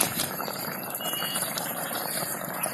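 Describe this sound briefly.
Brinjal masala curry simmering in a pot over a wood-fired chulha.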